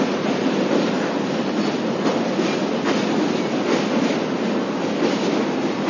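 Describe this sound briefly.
Passenger train coaches rolling past on a steel truss railway bridge: a steady heavy rumble with continual clicking and clacking of wheels over rail joints.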